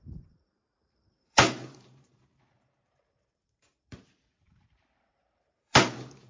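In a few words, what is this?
rifle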